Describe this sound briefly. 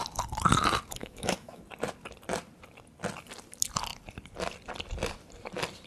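Close-miked chewing of crunchy pickled okra.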